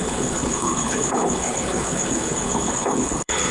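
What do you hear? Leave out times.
Wooden spatula stirring thick chickpea gravy in a pan, faint.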